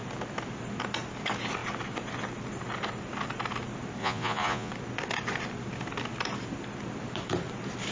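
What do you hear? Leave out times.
Scrapbook paper being handled and cut with scissors: irregular rustles, light taps and snips.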